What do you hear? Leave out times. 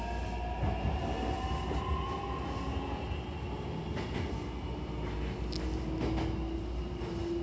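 Hankyu electric train heard from inside the passenger car, pulling away and gathering speed: its motor whine climbs steadily in pitch over a low running rumble, with wheels clicking now and then over rail joints.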